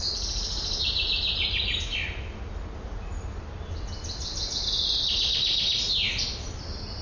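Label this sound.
bird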